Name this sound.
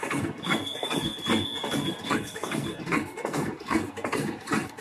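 bag making machine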